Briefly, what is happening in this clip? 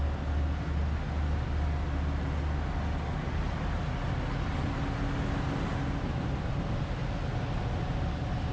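Catamaran ferry's diesel engines running steadily while under way, a constant low drone with a few steady tones on top, mixed with the rush of the churning propeller wake.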